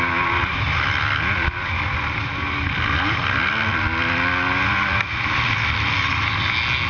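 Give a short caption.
A 250-class motocross bike's engine being ridden hard round a dirt track, its pitch rising and falling again and again as the rider opens and closes the throttle and shifts through corners and straights.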